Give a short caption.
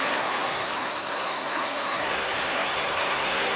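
Model airplane's motor and propeller heard from the onboard camera, a steady hum under loud rushing air noise.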